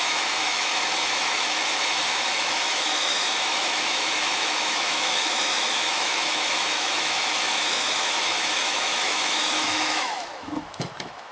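Small electric blower motor running with a steady whine over a rush of air, then switched off about ten and a half seconds in, its whine winding down, followed by a few handling clicks.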